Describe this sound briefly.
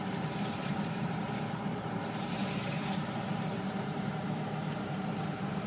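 A steady motor hum with a constant low drone, over pork belly cubes and butter frying in a wok.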